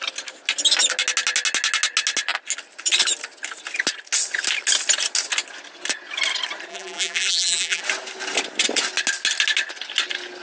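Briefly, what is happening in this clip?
Clicks, scrapes and rattles of an electric fan's plastic blade, wire guard and motor housing being taken apart by hand and with pliers.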